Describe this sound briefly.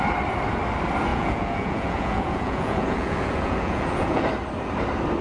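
Keikyu New 1000 series electric train heard from inside the car: a steady rumble of wheels on rail with a few short clicks.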